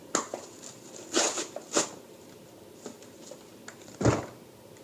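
Paper pages of a torn phonebook rustling and flapping as they are handled, in several short bursts.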